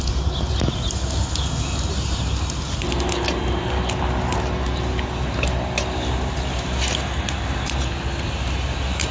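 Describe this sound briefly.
Small knives peeling potatoes by hand: faint scraping, with a few sharp clicks. A low, steady rumble runs underneath.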